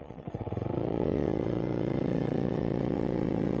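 Honda Grom's 125 cc single-cylinder four-stroke engine ticking over at low revs with separate firing beats, then opened up about a second in, the revs rising and holding steady as the bike pulls away.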